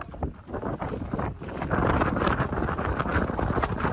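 Wind buffeting the microphone, louder from about two seconds in, over irregular crunching knocks.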